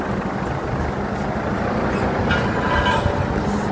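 Forklift engine running steadily close by, with a brief higher whine or squeal about two and a half seconds in.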